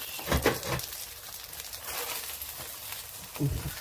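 Oil sizzling in a flat pan under a stuffed msemen flatbread as it fries, with a short low thump about half a second in.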